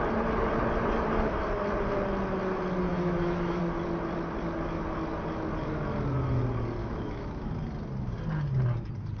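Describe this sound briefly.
Ebike's electric motor whining under road and wind noise, its pitch rising and falling with speed.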